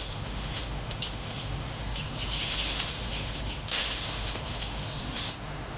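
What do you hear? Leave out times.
Mango-tree leaves and branches rustling as the fruit is handled and picked, with scattered snaps and knocks.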